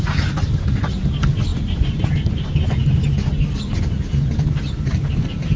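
Outdoor ambience after rain: faint bird chirps over a steady low rumble, with many small scattered ticks.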